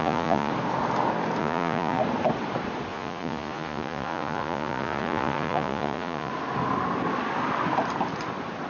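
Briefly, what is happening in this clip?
An Amtrak Pacific Surfliner train approaching behind a Siemens Charger diesel locomotive, heard through steady wind and ocean surf.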